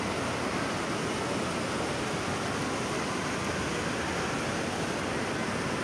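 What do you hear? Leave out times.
Steady rush of water from an indoor water park's pools and water features: one constant, even noise with faint distant voices in it.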